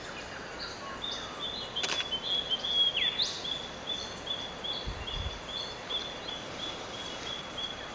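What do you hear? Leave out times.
Australian bush birds calling.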